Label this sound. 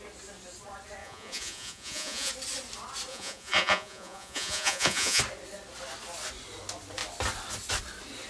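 spatula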